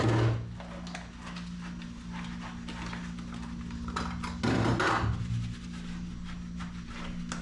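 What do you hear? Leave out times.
Dishes being washed by hand at a kitchen sink: the tap runs in several spells while plastic jugs and cups clatter and are scrubbed.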